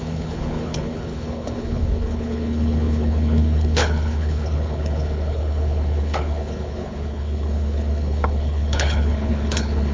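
Squash wedges sizzling on a hot gas grill grate as oil marinade is brushed on, over a steady low hum. A few sharp clicks and taps come every couple of seconds as the pieces are handled on the grate.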